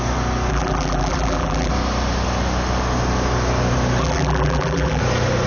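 An engine running steadily with a low hum, with no change in speed.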